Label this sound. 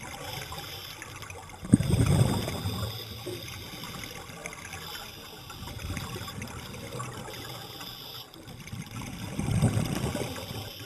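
diver bubbles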